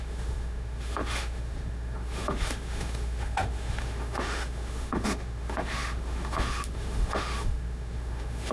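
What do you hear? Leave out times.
A chef's knife slicing a tomato on a plastic cutting board.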